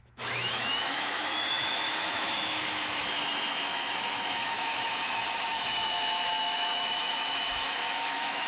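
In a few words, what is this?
magnetic drill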